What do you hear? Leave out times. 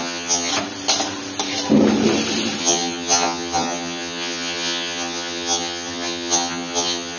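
Onion, tomato and grated ginger-garlic sizzling in oil in an aluminium kadai over a low gas flame.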